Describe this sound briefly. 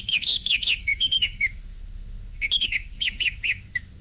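Orange-headed thrush singing at full voice, a varied run of rapid whistled and chattering phrases.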